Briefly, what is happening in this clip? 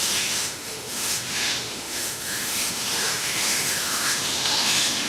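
Hands working through a section of wet, conditioner-coated hair during detangling, making a run of soft, irregular rubbing strokes.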